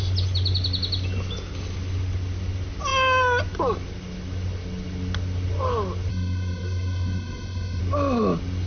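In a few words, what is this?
animal call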